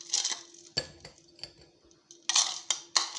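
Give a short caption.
Ice cubes scooped with a spoon and dropped into stemmed glasses, clinking and clattering in a string of irregular bursts.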